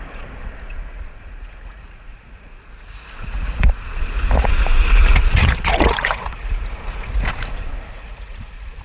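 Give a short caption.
Shallow surf washing around a camera at the waterline.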